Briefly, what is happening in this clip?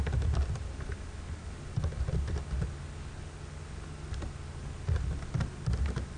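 Typing on a computer keyboard.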